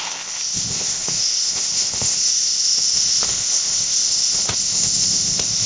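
Wood fire crackling in an open hearth under a pressure cooker, with a couple of sharp pops about four and five seconds in, over a steady high hiss.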